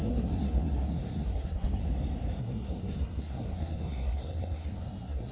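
Airplane flying low overhead: a deep engine rumble that slowly fades.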